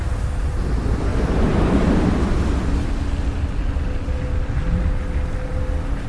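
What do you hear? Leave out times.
A steady rushing noise with a deep rumble and a faint held low tone underneath, starting suddenly.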